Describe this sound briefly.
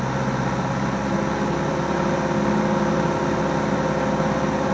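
Cessna 172S's four-cylinder Lycoming engine and propeller droning steadily, heard from inside the cabin.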